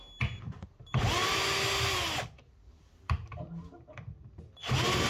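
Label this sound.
cordless drill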